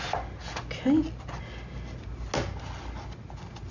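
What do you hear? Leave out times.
Cardstock photo mats and album pages being handled and turned: faint rustling and sliding of paper.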